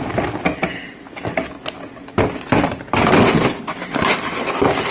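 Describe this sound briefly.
Cardboard packaging box being handled and tipped about, making irregular rustles, scrapes and knocks.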